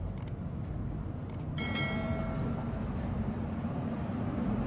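Lenco armored truck driving slowly on a street, its engine giving a steady low rumble. About two seconds in comes a brief high squeal made of several steady tones, with a few light clicks just before it.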